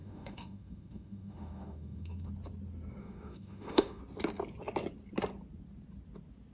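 Handling noise of a sneaker being turned over in the hand: four short, sharp clicks and rustles about two a second, starting about three and a half seconds in, the first the loudest, over a faint low steady hum.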